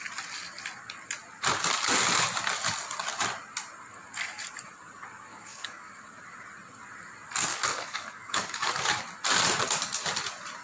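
Ridged potato wafers being handled and dropped onto a plate, crisp crackling and rustling in several bursts with quieter gaps between.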